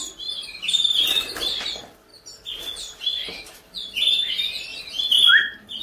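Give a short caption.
Young red-factor canary fluttering about a small wire training cage, with short bursts of wingbeats and light knocks, amid short high chirps.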